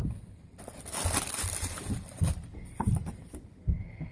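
Tissue paper rustling and crinkling as a small cardboard box is unpacked, with a few soft knocks from items being handled; the rustle is loudest about a second in.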